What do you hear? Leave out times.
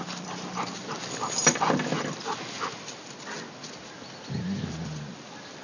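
A German shepherd and a smaller dog play-fighting.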